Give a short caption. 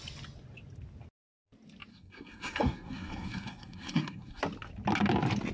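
Sea urchins and shells knocking and rattling in a mesh net basket as a hand rummages through them: irregular knocks and clatter.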